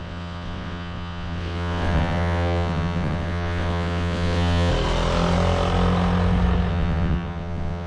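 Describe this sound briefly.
Steady city traffic hum.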